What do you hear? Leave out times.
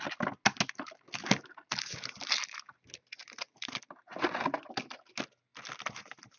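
Clear plastic shrink wrap being torn and crinkled off a trading-card box, in irregular rustling bursts with short pauses.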